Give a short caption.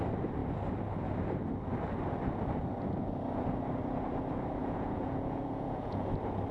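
Kawasaki KLE motorcycle engine running at a steady cruise, its pitch drifting up and down a little with speed, under a heavy rush of wind and road noise.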